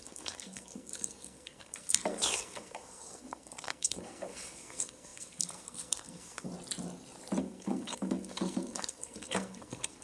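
Close-miked wet chewing, lip-smacking and mouth clicks from several people eating chicken liver and gizzard curry with their hands. The smacks come in quick irregular runs, heavier about a quarter of the way in and again near the end.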